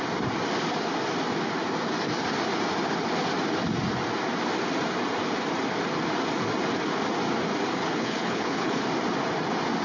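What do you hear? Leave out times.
Rough, whitecapped sea rushing and splashing in a steady wash, with wind buffeting the microphone.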